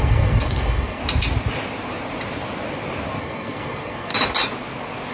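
Metal clinks from handling a motorcycle's electric starter motor and a spanner: a soft rumble of handling with a few light clicks, then two sharp clinks about four seconds in.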